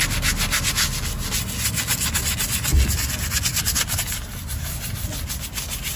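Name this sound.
wheel brush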